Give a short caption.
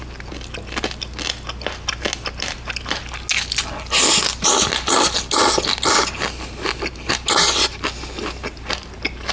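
Close-miked eating of spicy mixed cold noodles (bibim naengmyeon).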